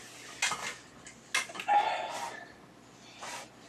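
Small objects and tools being handled on a workbench: a few light clicks and knocks, with a short scrape about two seconds in.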